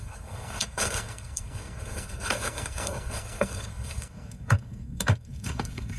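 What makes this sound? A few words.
wood splitting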